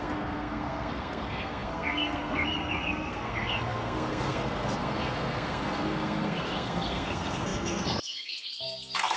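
Street traffic noise as a red single-decker city bus drives past, with a bird chirping several times about two seconds in. The street noise cuts off suddenly near the end.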